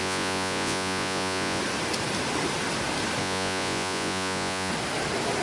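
Shallow rocky stream rushing over small rapids, a steady, even rush of water.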